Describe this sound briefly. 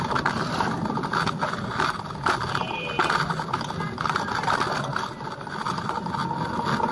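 A bike clattering and rattling as it rides over a rough, bumpy unpaved street, with road and traffic noise throughout.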